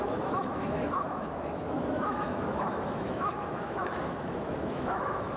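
A protection-trained working dog barking steadily and repeatedly at a helper standing in the hiding blind, the bark-and-hold stage of a protection exercise. About one bark every half second to second.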